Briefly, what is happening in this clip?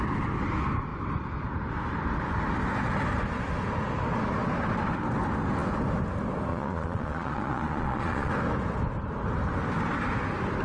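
Wind rumbling on the microphone, with road traffic passing by in slow swells.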